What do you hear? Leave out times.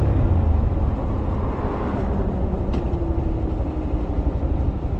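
Honda Monkey's 124 cc air-cooled single-cylinder engine, heard from the rider's seat while riding. It runs steadily.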